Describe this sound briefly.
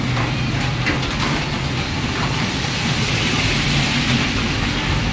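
Steady low rumble of kitchen background noise.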